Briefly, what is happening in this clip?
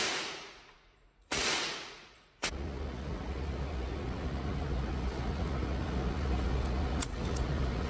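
Ruger Speed Six revolver in 9mm, fired single-action.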